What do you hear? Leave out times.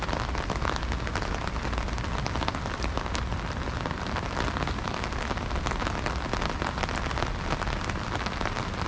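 Heavy rain falling steadily, with many sharp ticks of drops striking close by and a low rumble underneath.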